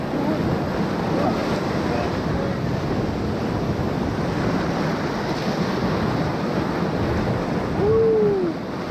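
Whitewater of a river rapid rushing and churning around an inflatable raft as it runs the rapid. A single short shout rises and falls about seven and a half seconds in.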